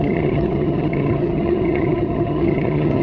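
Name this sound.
wind noise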